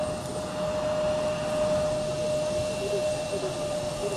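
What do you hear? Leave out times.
Alitalia CityLiner Embraer E170's General Electric CF34-8E turbofans whining steadily at taxi power, with a strong steady tone over a rushing hiss.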